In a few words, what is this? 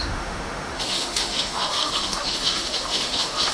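egret colony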